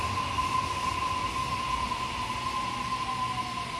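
Sydney Trains double-deck electric passenger train running past on the rails, with a steady high whine throughout. From about three seconds in, a lower tone slides down in pitch.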